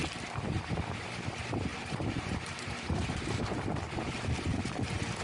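Plastic bags crinkling and rustling as gloved hands dig through bagged winch parts in a cardboard box, with irregular knocks and bumps of the parts and box.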